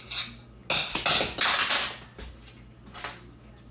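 A metal fork clinking and scraping against a ceramic plate, three or four sharp strikes between about one and two seconds in and a fainter one near the end.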